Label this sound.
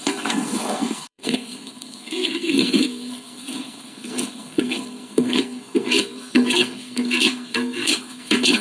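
stirring pot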